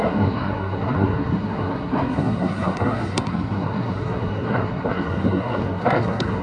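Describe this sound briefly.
Limited Express Shirasagi electric train running at speed, heard from inside the passenger car.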